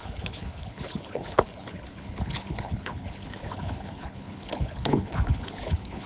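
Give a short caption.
Wind buffeting the microphone in irregular gusts, over small waves lapping against a plastic kayak hull.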